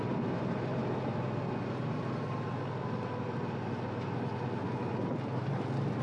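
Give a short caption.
Vehicle driving along an unpaved forest road, heard from inside the cab: steady engine hum and tyre and road noise, with a faint steady whine.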